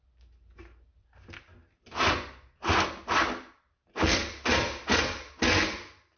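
Red cordless impact driver running in about eight short trigger bursts, driving a one-inch #8 screw through steel strapping into the cabinet to hold the undermount sink up tight.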